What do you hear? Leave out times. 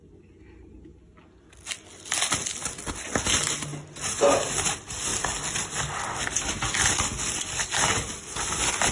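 Tandoori-marinated chicken cooking in a pan.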